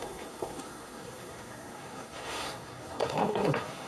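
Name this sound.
dishes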